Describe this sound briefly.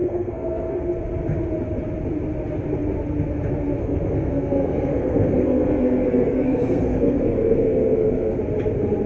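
Detroit People Mover car running on its elevated guideway, heard from inside: a steady rumble of steel wheels on rail under the whine of its linear induction motors.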